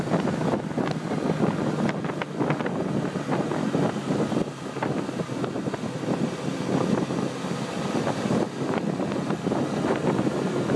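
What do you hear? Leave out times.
Wind buffeting and rushing over a hand-held phone's microphone on a motorcycle moving at road speed.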